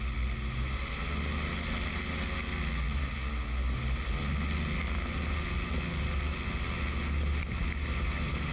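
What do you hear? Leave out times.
Flexwing microlight trike's engine and propeller running on the ground, the pitch rising and falling several times with the throttle. Under it is a heavy low rumble of wind on the microphone.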